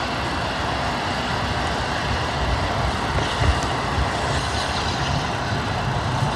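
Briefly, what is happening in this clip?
Steam locomotive approaching in the distance: a faint, steady low rumble with no clear beat.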